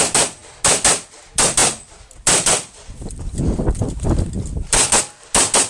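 Handgun fired in quick pairs, about fourteen loud shots in seven double taps, heard close from the shooter's own position. There is a gap of about two seconds in the middle before three more pairs.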